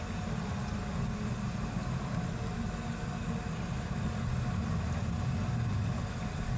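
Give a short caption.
Steady low rumble of the stove burner heating a large pot of kadhi, with a faint high hiss over it.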